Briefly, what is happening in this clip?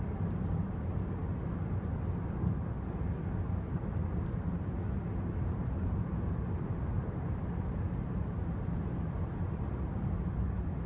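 Interior sound of a 2005 Peugeot 206 1.4 HDi on the move: its 8-valve common-rail turbo-diesel running, with tyre and road noise, heard from inside the cabin as a steady low drone with no revving.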